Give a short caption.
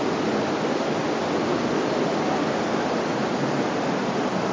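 Steady rush of a waterfall and the burn running over rock ledges in a gorge.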